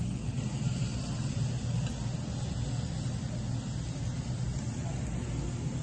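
Steady noise of a tabletop barbecue grill: meat sizzling over a constant low hum.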